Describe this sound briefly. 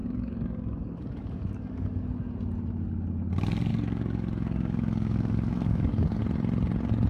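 Engine of a homemade six-wheeled 6x6 vehicle running steadily and growing louder as the vehicle comes closer.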